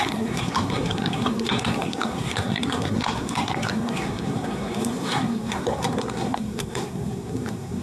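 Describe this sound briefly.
Hand balloon whisk beating cream cheese and sugar in a glass bowl.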